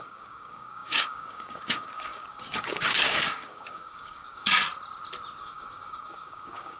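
Galvanized metal poultry waterers and a metal bucket knocking and clanking as they are handled, a handful of separate knocks, the loudest a scraping clatter about three seconds in. A quick run of light ticks follows near the end.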